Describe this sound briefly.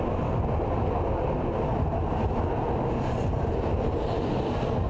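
JR Central N700-series Shinkansen pulling in to stop at a platform, its cars passing close by with a steady rumble of wheels on rail.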